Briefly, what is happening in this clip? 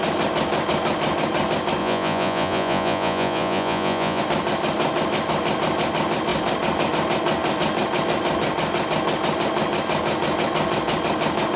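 CNY E960 computerized embroidery machine stitching a design, its needle running at a steady, rapid, even rhythm.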